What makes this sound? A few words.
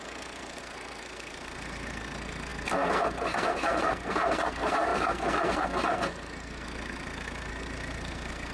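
car engine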